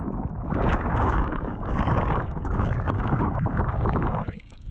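Churning whitewater of a breaking wave washing over a head-mounted GoPro Hero5, a loud rushing wash with heavy low rumble. Near the end the hiss drops away into a brief muffled rumble, then a sharp knock.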